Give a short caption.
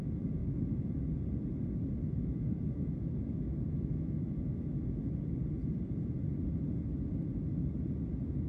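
Steady low rumble inside the cabin of a Boeing 737-800 climbing after takeoff: its CFM56-7B jet engines and the rush of air past the fuselage, with a faint steady whine above the rumble.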